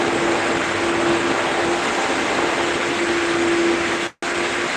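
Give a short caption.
Car wash machinery running steadily: a constant rushing noise with a steady mid-pitched hum.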